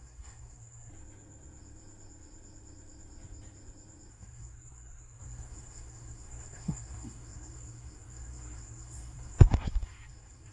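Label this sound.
cricket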